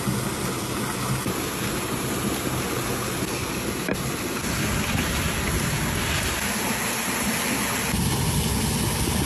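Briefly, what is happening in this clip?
Steady rush of running water.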